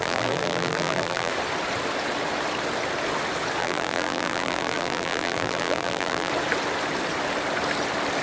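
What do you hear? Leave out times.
Shallow, fast river rushing steadily over stones, an even wash of running water.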